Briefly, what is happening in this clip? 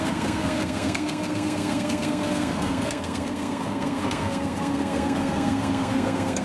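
Claas Jaguar 970 forage harvester chopping maize under load, with the tractor hauling the chop trailer alongside.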